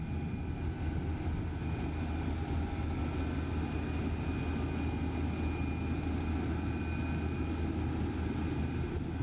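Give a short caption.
Caterpillar 12K motor grader's diesel engine running under load as its blade cuts and pushes dirt along a road shoulder: a steady low drone with a high whine on top.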